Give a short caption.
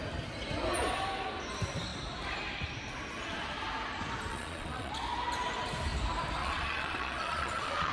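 Players' voices calling and chatting in an echoing sports hall, with scattered thuds of a volleyball bouncing on the wooden court floor.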